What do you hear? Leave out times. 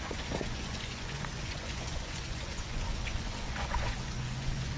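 Light rain: scattered drops ticking irregularly over a faint low rumble.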